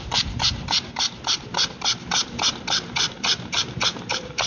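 Plastic trigger spray bottle squeezed over and over, about four to five short hissing sprays a second, spraying water onto a dug-up coin to wash the soil off it.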